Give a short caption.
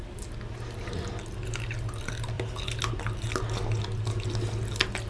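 Close-up chewing of rice and fish curry eaten by hand, with wet smacking and clicking mouth sounds throughout.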